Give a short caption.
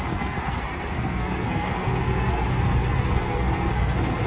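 Fire engine's diesel engine running as the rig pulls out onto the street.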